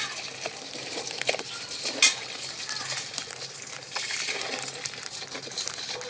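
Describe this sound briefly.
Live river crabs moving in a steel basin, their legs and claws scraping and clicking against the metal. A few sharp clicks stand out over a steady hiss.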